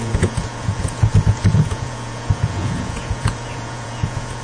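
Typing on a computer keyboard: a quick run of keystrokes over the first two seconds, then a few single key presses.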